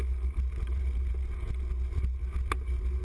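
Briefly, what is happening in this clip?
Wind buffeting the microphone of a handlebar-mounted camera on a moving cyclocross bike: a loud, steady low rumble, with rattling from the bike going over rough dirt and grass.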